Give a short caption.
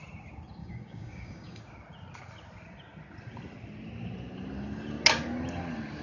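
Road traffic: a motor vehicle's engine builds and drives past.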